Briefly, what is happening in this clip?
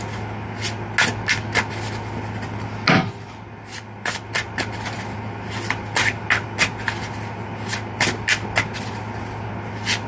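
A deck of tarot cards shuffled by hand: short clusters of soft card snaps and flicks.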